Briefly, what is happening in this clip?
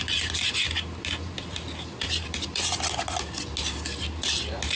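A utensil scraping thick mayonnaise dressing out of a mixing bowl onto macaroni salad: scratchy scrapes with many light taps and clicks, over a low steady hum.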